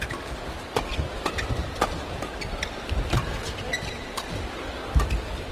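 Badminton doubles rally: rackets striking the shuttlecock in a string of sharp clicks, about one every half second to second, with feet thudding on the court and short squeaks of shoes.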